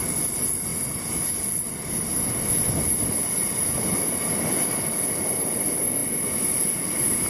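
Two oil-fired steam locomotives (Japanese-built Nos 824 and 850) standing with their burners going, giving a steady roar with a constant high-pitched whine over it.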